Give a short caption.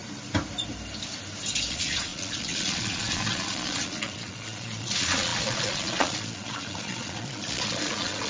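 Water running from a tap and splashing into a steel sink.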